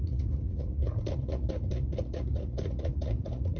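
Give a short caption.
A run of light, irregular clicks and scratches from a wire being handled and worked into a plastic terminal block on a contactor panel.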